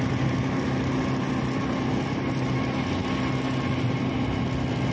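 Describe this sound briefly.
ATV engine running at a steady speed while riding, a constant low engine note that holds the same pitch.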